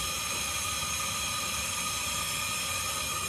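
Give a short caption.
A 10,000 BTU propane camp-stove burner running at full flame with a steady rushing hiss.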